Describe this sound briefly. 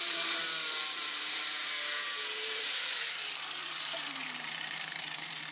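Angle grinder cutting rusted sheet metal out of a truck's inner rocker and cab corner.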